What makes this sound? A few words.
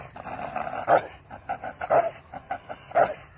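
dog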